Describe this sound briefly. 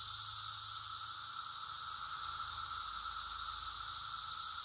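Brood X periodical cicadas in full chorus: a loud, unbroken wall of sound with a high steady whine and a lower steady drone together.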